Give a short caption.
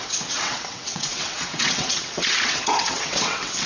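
Bed bug detection dog sniffing along exercise equipment: a run of short, irregular sniffs.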